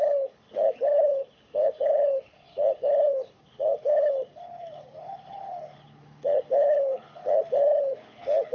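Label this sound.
dove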